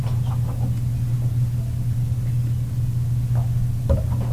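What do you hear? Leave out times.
A steady low hum, with faint crinkles and clicks of a plastic water bottle being handled, drunk from and capped.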